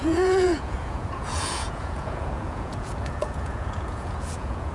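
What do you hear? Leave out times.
A man's sharp huffing breaths.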